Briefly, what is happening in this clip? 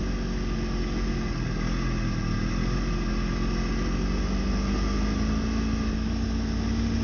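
Snowmobile engine running steadily while riding.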